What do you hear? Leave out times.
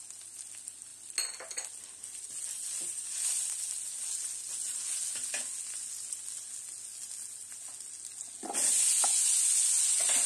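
Onions and tomato paste sizzling in oil in a steel pan, with a wooden spoon scraping and knocking against the pan.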